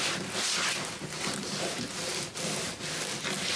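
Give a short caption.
Rustling and crinkling of a large diamond-painting canvas and its clear plastic cover film as it is rolled by hand.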